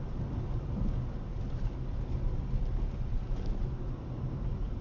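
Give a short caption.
Steady low rumble of a car driving on the road: engine and tyre noise, with a few short knocks from bumps along the way.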